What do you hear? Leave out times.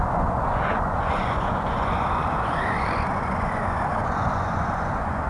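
Small battery-electric RC car running on concrete at a distance.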